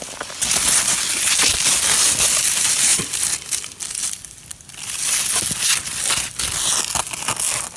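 Irregular rustling and crinkling of large pumpkin and squash leaves brushing and crackling against the phone as it is pushed in among the plants, with one sharper, louder crackle about one and a half seconds in.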